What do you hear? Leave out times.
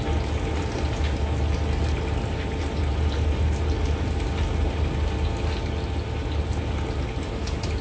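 Steady low rumble of a street-food kitchen at work over a large steaming pan of simmering beef broth, with light clinks of metal utensils and bowls.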